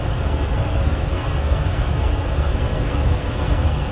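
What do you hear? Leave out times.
Diesel engine of a Freightliner Cascadia semi truck running steadily.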